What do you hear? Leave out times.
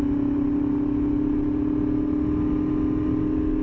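Superbike's inline-four engine running at steady revs while cruising, with wind and road rumble on the microphone.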